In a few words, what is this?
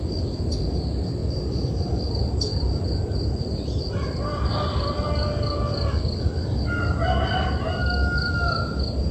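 rooster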